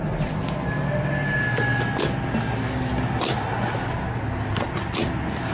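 Hands squishing and stretching thick slime in a bowl, with several sharp pops of trapped air bursting, the loudest about three and a half seconds in.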